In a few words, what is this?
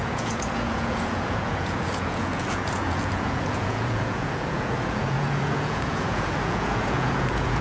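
road traffic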